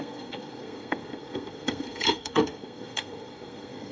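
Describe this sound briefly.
Handling clicks.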